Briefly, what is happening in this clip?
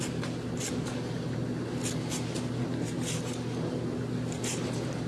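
Metal vegetable peeler scraping the skin off a potato in quick, irregular strokes, faint over a steady low hum.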